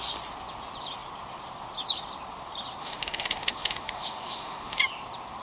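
Cat chattering at birds: a rapid run of faint clicks lasting under a second, midway through, the cat's 'machine gun' chatter. Faint, short, high bird chirps come and go around it.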